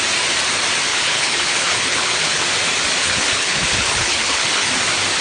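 Hose spraying a powerful jet of water, a loud steady hiss.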